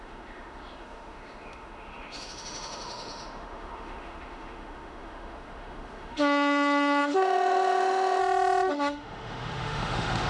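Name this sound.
diesel locomotive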